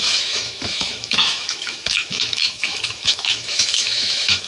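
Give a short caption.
Eating by hand: wet, smacking chewing and fingers working rice and curry on plates, heard as many short, irregular clicks and smacks.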